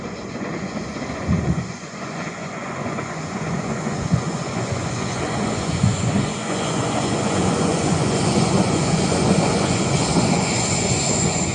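Bombardier Talent 2 S-Bahn electric multiple unit approaching and passing close by on curved track: a rolling rumble that grows steadily louder, loudest shortly before the end, with a thin high whine rising over it near the end. A few low thumps come around one and four seconds in.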